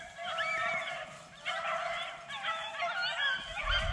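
Pack of beagles baying as they run a rabbit's trail, several dogs' voices overlapping in repeated bouts. A low rumble on the microphone starts near the end.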